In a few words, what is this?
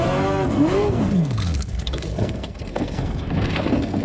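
race car engine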